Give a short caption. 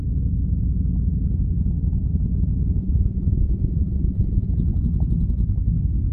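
Loud, steady low rumble of hot rod engines running at low speed as a T-bucket roadster and a rat-rod pickup creep past.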